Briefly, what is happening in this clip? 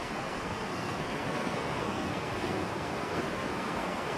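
Ocean surf breaking on a beach: a steady rush of water that swells and ebbs as waves break and wash up the sand.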